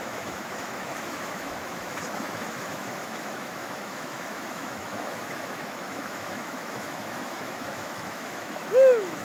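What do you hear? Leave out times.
Steady rushing of a stream or flowing water.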